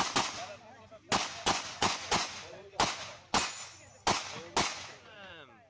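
Handgun shots on an IPSC practical shooting stage: about eleven sharp shots, mostly in quick pairs with short uneven pauses between them, each ringing on briefly. The string stops about a second before the end.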